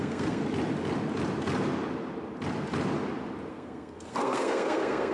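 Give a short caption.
Squash rally: repeated thuds of the ball off the racquets and court walls.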